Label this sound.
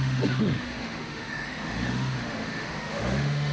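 truck engine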